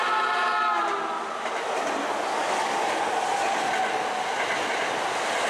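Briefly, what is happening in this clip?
Sotetsu 10000 series ten-car electric train passing through the station without stopping.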